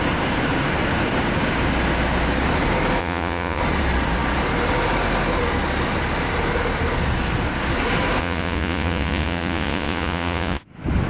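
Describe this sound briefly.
Steady roar of breaking surf with wind rumbling on the microphone.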